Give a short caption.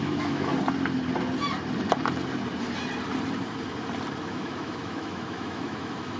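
A vehicle engine running.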